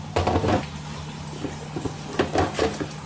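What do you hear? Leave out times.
Hollow knocks and clatter of PVC pipes and a wooden board being set down and shifted on a wooden table.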